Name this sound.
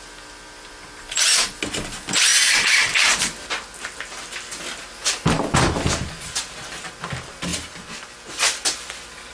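cordless drill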